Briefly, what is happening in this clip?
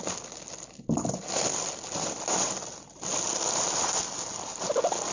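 Clear plastic packaging crinkling and rustling as it is pulled apart by hand and cut with scissors.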